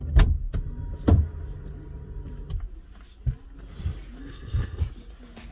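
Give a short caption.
SsangYong Rexton driver's door opening with a sharp knock and the driver climbing in.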